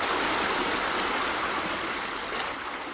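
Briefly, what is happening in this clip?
Small rock waterfall: water splashing and gurgling steadily over stones.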